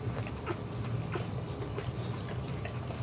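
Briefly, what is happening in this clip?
Young boxer puppies nursing.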